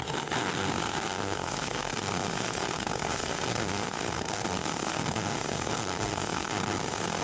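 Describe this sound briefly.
ESAB Rebel 235ic MIG welding arc laying a bead on carbon steel plate with 0.035-inch solid wire shielded by pure argon, set at 18 volts, between short-circuit and globular transfer.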